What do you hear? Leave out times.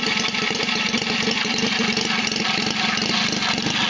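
Scale-model Holt four-cylinder engine running steadily, with a fast, even firing rhythm that holds the same speed throughout.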